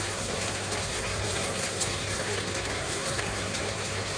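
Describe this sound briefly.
Steady rush of circulating water with a low pump hum from a marine reef aquarium's filtration and circulation.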